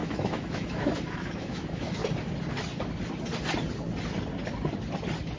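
Small farm tractor's engine running steadily as it tows a line of passenger wagons, with scattered knocks and rattles from the wagons on the dirt track.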